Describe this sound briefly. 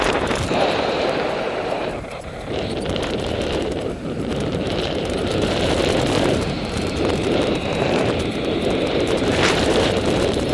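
Airflow buffeting the microphone of a paraglider's harness-mounted camera in flight.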